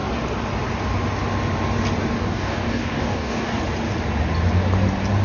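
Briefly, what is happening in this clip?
Steady low rumble of idling engines.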